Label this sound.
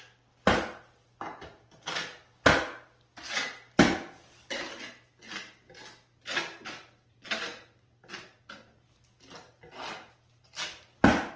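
trowel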